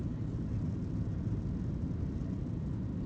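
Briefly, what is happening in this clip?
Boeing 737-700's CFM56-7B jet engines at takeoff thrust, heard from inside the passenger cabin as a steady, deep rumble.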